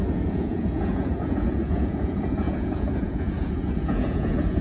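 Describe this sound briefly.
Freight cars of a CSX manifest train rolling past, steel wheels on the rails making a steady rumble.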